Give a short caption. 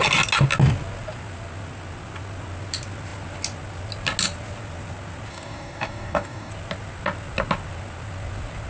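Paper cutting and handling at a guillotine paper cutter.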